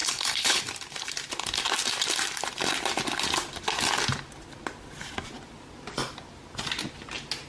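Foil wrapper of a Pokémon trading-card booster pack being torn open and crinkled as the cards are pulled out, dense crackling for about four seconds. After that, only a few light clicks as the card stack is handled.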